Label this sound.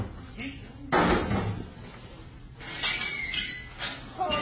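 trash compactor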